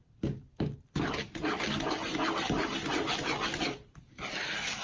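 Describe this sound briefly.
A metal fork stirring and scraping rapidly in a plastic bowl, mixing dry cake mix with eggs and oil into batter, with a few short pauses in the stirring.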